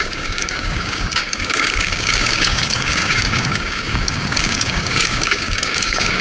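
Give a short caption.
Mountain bike descending a rough dirt trail: tyres running over dirt and loose stones, the bike rattling with many small knocks throughout.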